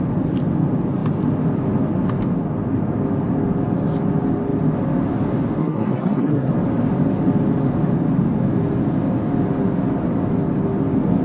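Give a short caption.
Cabin noise inside a Kia EV6 electric car on the move: steady tyre and road rumble.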